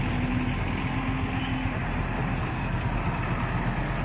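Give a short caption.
Muddy floodwater rushing down a swollen stream channel after heavy rain, a steady even rush.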